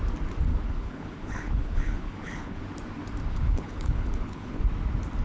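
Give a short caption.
Computer keyboard typing in scattered keystrokes and clicks.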